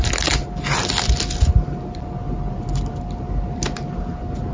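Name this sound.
sticker packaging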